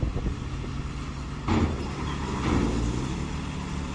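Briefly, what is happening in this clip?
Loaded Mitsubishi Fuso diesel cargo truck driving up a steel loading ramp into a ferry, its engine running under load.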